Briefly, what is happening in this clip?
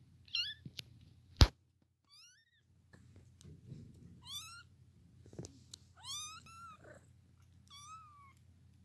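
Young kittens mewing repeatedly: about eight short, high-pitched mews that rise and fall in pitch. Under them runs a low, steady purr.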